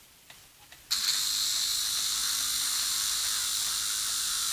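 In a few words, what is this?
electric motor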